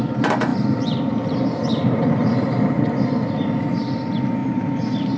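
Steady hum of a Traeger pellet grill's fan running, with short bird chirps repeating about once a second above it and a single click about half a second in.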